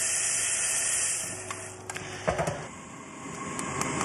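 Low kitchen background: a steady hiss, then a few soft knocks and clinks of kitchenware about two and a half seconds in.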